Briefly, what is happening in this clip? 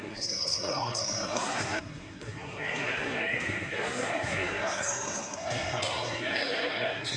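Live sound of an indoor basketball game: a basketball bouncing on a hardwood gym floor among players' indistinct shouts and calls, echoing in a large hall.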